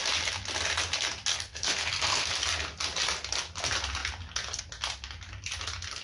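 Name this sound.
plastic bag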